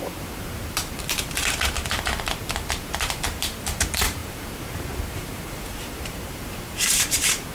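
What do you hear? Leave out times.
Bicycle playing cards being riffle-shuffled on a tabletop.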